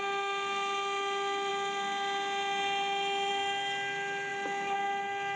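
Acctek CNC router's spindle running at speed, a loud steady high whine with overtones, while its bit mills a pocket into a wooden board under a hiss of cutting noise.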